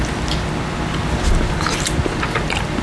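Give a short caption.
People eating spaghetti: faint chewing and a few light clicks of forks on plates, over a steady low room hum.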